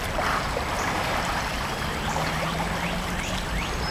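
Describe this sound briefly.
Steady rush of a flowing river's current.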